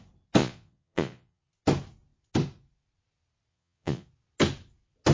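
Hammer blows on the wooden header of a door frame: five strikes at an even pace of about one every two-thirds of a second, a pause of about a second and a half, then three more.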